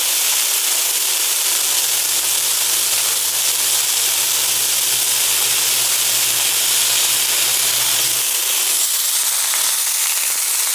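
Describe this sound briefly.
Pork chops searing in hot oil in a nonstick frying pan: a steady sizzle.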